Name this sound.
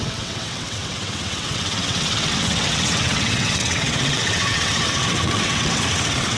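traffic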